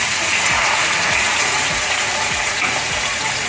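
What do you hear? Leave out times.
Seer fish steaks coated in recheado masala sizzling in hot oil in a non-stick pan, a steady hiss with scattered small pops and crackles.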